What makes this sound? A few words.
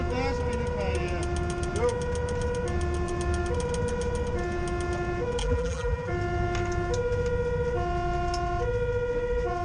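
siren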